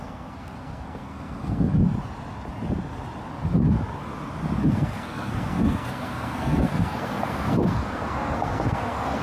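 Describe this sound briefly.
Road traffic noise.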